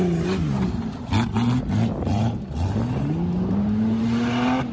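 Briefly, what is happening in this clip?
Off-road race vehicle's engine revving hard and easing off over and over, its pitch rising and falling as the driver works the throttle on a loose, climbing course.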